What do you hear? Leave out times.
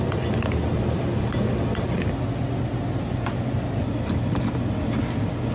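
Tempura being prepared: a fork stirring batter in a bowl and light clinks of utensils, over a steady low hum.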